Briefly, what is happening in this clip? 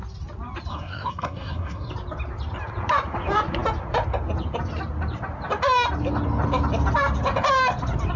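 Flock of hens and roosters clucking while they peck at coconut halves and grain, with a steady patter of sharp peck taps.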